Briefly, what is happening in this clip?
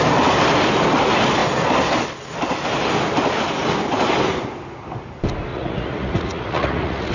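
A JR Kyushu 885 series electric limited express running over a steel girder bridge.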